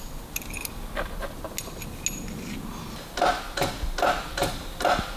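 Loose steel bolts and nuts clinking against each other as they are picked through by hand, then a run of even knocks about two a second.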